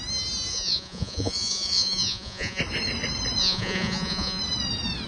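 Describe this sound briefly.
Kitten mewing.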